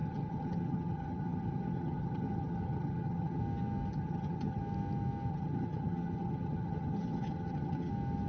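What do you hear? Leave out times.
DJI Phantom 2 quadcopter's motors and propellers running with a steady, unchanging whine, recorded by the GoPro camera on board, over a dense low rumble of prop wash and wind on the microphone.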